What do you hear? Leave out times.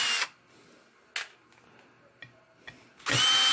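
Milwaukee cordless drill/driver backing screws out of an aluminium heat-exchanger lid.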